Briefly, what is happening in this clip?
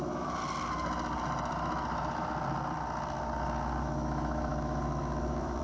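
Milling machine spindle running at 914 RPM with an end mill taking a light 0.1 mm skim along the side of a metal workpiece clamped in a vise: a steady motor hum under the noise of the cut.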